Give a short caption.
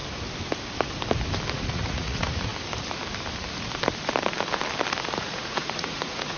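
Typhoon rain falling steadily, a dense hiss full of close drops ticking.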